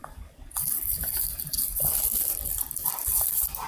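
Close, scratchy rustling that starts about a second in and lasts about three seconds, with small crackles through it: hand and body movement near the microphone.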